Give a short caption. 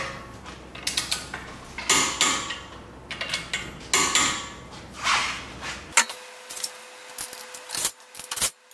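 Ratchet wrench clicking in repeated strokes, with metal tool clinks, as a front axle nut is tightened to factory torque.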